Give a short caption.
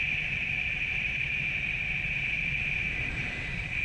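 Airflow rushing over the camera microphone during a tandem paraglider flight: a low buffeting rumble under a steady high-pitched hiss.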